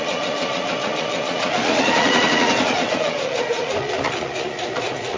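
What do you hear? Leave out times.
Electric sewing machine stitching a seam in a bedsheet, its needle running in a fast steady rhythm.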